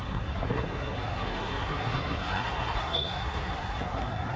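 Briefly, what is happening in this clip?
Motorcycle riding at a steady pace, its engine and a low wind rumble running without a break.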